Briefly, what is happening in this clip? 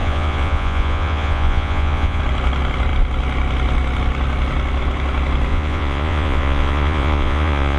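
Fiatagri 110-90 tractor's diesel engine running steadily under load while pulling a plough through the soil.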